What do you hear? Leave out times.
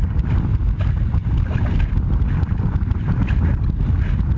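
Strong wind buffeting a deck-mounted microphone over the rush of water past an OK Dinghy's hull, with irregular slaps as the hull hits choppy waves.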